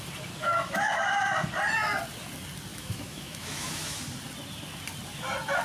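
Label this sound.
rooster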